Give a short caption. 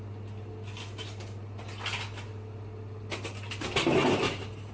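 A steady low hum under scattered small knocks, clicks and scrapes.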